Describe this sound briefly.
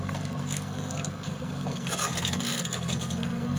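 JCB 3DX backhoe loader's diesel engine running steadily while its front loader bucket shoves demolition debris.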